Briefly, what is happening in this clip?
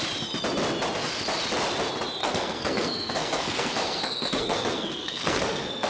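Fireworks going off in rapid succession: a dense, loud crackling and popping.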